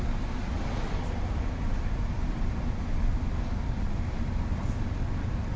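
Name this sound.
vehicle interior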